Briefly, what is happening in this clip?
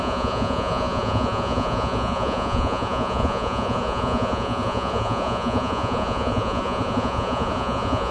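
Steady, unchanging mechanical hum with a low drone and an airy whir, like a fan or household appliance running.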